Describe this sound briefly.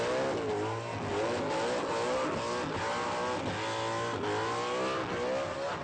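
A 540 cubic-inch V8 in an HT Holden revving hard during a burnout, its pitch rising and falling over and over as the rear tyres spin on the pad.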